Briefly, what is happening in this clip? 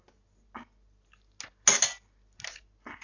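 Close-up eating sounds of pav bhaji: chewing with many short, irregular wet mouth clicks and smacks.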